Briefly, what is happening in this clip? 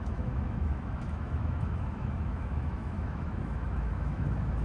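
Steady low rumble of traffic crossing the Manhattan Bridge.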